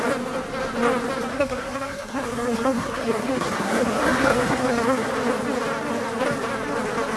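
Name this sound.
insect swarm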